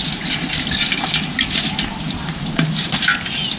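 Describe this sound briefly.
Water sloshing, trickling and dripping as a bamboo fish trap is lifted and shaken out over an aluminium pot standing in the water, with scattered small splashes and taps.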